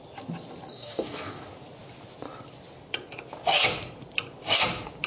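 Scraping on the rusty steel chassis rail while the cut line is marked out: a few faint light taps, then two short scrapes about a second apart.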